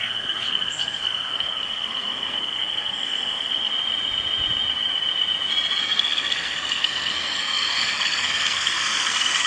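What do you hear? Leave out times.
Model railway goods train of open wagons running along the track with a steady high-pitched squeal.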